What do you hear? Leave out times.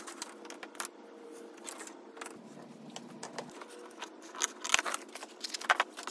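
Cardboard being handled and cut with scissors: scattered rustles, scrapes and snips.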